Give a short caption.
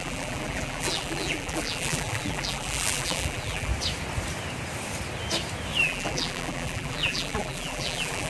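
Chickens clucking quietly.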